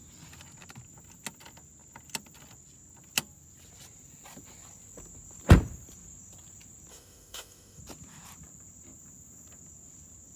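A few sharp clicks and footsteps around a 2008 Lexus LS460L as its hood release is worked, with one heavy thud from the car's body about five and a half seconds in. A steady high cricket trill runs underneath.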